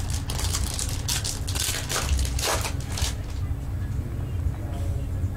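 Foil wrapper of a trading-card pack being torn open and crinkled in the hands. It is a faint run of crackles, loudest about one and a half to two and a half seconds in, that dies down a little past halfway.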